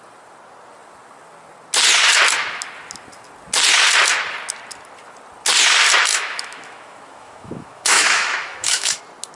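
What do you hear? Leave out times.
Henry pump-action .22 LR rifle firing at a steady pace.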